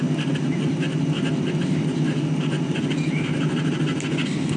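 Fountain pen's steel nib scratching faintly across lined paper in a run of short, quick strokes, over a low, steady hum.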